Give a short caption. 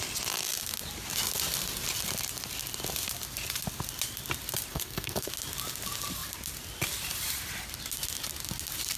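Charcoal crackling and scraping with scattered sharp ticks as a stick rakes the glowing embers at the mouth of a clay furnace.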